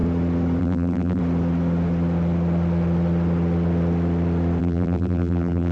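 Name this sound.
propeller airplane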